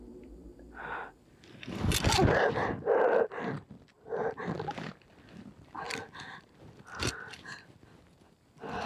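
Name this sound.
gunshot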